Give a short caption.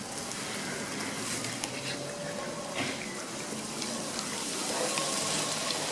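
Steady faint hiss with scattered soft crackles: a Great Dane puppy chewing and pulling at lawn grass.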